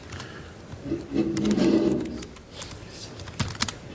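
A man's low, wordless hum or murmur lasting just over a second in the middle, followed near the end by a few sharp clicks of laptop keys as a command is entered in a terminal.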